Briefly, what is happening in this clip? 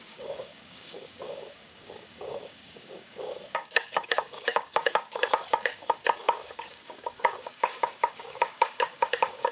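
Hands mixing a large batch of quail meat in a wet curd, turmeric and salt marinade.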